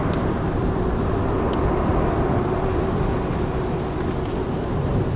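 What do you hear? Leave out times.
Steady rumble of road traffic crossing a bridge overhead.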